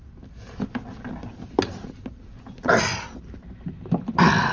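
Clicks and knocks of hands handling a wooden carrying case at its clasp and handle, with two short, loud, breathy rushes, one about three seconds in and a louder one near the end.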